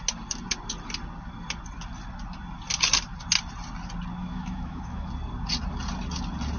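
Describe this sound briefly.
Paper fries carton and receipt crinkling and crackling in the hands while fries are eaten.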